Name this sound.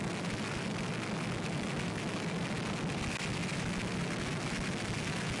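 dragster engine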